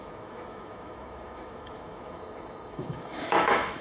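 A small glass beaker set down on a lab bench: two quick knocks of glass on the worktop near the end, after a stretch of quiet room tone.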